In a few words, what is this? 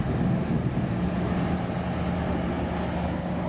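train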